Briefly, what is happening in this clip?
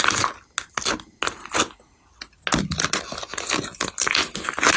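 Thin clear plastic tray crinkling and crackling in irregular clusters as fingers squeeze it and pry sticky green jelly slime out of its compartments, with short pauses in between.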